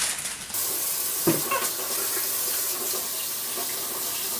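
Kitchen faucet turned on about a second in, water running steadily into a stainless steel sink as hands are rinsed under the stream.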